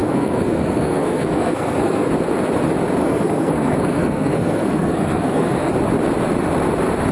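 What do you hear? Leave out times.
Kawasaki ZX-6R's inline-four engine running at speed, heard from a mirror-mounted camera under a heavy, steady rush of wind noise, its note gliding up now and then as the throttle opens.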